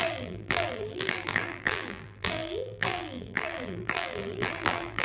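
Bare feet stamping flat on a wooden floor in Bharatanatyam Thattadavu footwork: a fast, uneven series of sharp slaps, about three a second.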